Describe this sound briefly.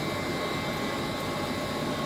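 Steady machinery noise of a chiller plant room in operation: a Trane screw chiller's compressor and the chilled-water pumps running together, a constant low hum under several steady high whining tones.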